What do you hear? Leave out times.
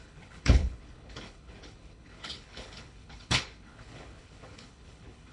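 Handling of school things taken out of a backpack: papers and folders rustling.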